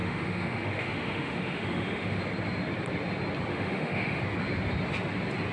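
Steady background rumble and hiss with a few faint clicks.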